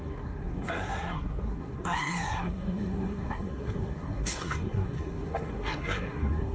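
Young kittens mewing: four short, high-pitched mews, the first rising in pitch and the second arching up and then down.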